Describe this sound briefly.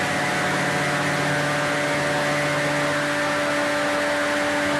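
Lo-fi black metal demo recording.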